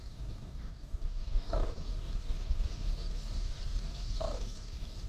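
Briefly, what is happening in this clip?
Scaled doves calling at a drinking pool.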